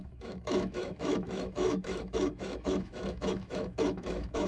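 Hacksaw cutting a slot into the head of a seized carburetor bolt, in quick regular strokes of about four a second. The bolt head is being split so a screwdriver can turn it out.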